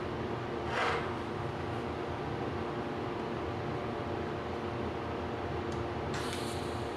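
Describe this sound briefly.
Steady mechanical hum of a fan running in a workshop.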